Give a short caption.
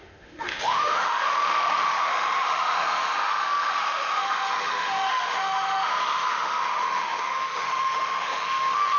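An audience applauding and cheering loudly after an a cappella performance, with whoops and shouts over the clapping.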